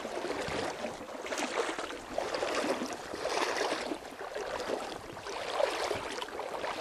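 A person wading through shallow water in waders, the water swishing and splashing around the legs with each step, about once a second.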